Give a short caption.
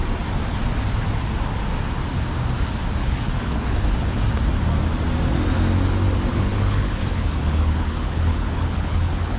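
City street traffic: the steady rumble of passing cars and buses.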